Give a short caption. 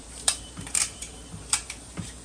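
Kitchen shears snipping through spiny lobster shell, giving irregular sharp snips and cracks in short bunches with quiet gaps between.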